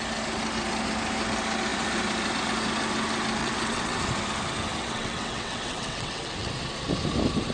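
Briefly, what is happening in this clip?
Ford Transit van's diesel engine idling steadily, its hum fading and returning.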